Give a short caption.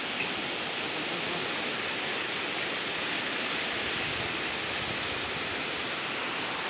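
Fast, swollen, muddy river rushing steadily over rocks.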